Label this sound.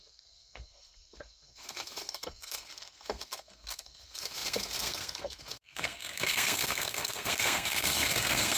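rustling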